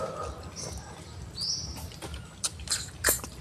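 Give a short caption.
Chickens clucking and birds chirping every so often, over scattered short clicks and slurps of people eating snails by hand.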